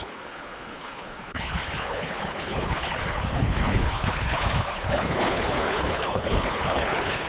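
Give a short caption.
River whitewater rushing and churning close to the microphone.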